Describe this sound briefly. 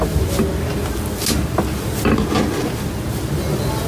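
Cloud slime being kneaded, stretched and pressed by hand, giving soft crackles with sharper pops and clicks.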